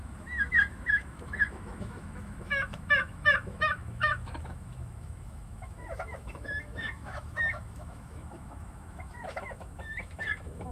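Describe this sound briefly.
Chickens clucking.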